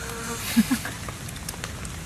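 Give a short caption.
A man biting and chewing a piece of cooked, charred crocodile meat: scattered sharp clicks and smacks of eating.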